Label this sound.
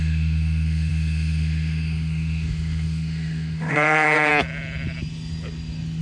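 sheep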